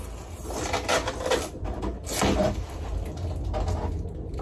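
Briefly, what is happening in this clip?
Guitar packaging being handled: a plastic bag crinkling and the cardboard box bumping.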